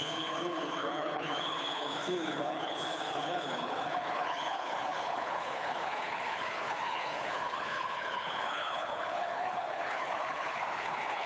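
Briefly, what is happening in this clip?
Swim-meet crowd cheering and shouting for swimmers mid-race: many voices at once, with high-pitched yells rising out of the din again and again and no letup.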